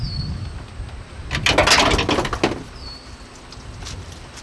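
Hands working on parts in a car's engine bay: a loud rattling scrape of about a second, starting about one and a half seconds in.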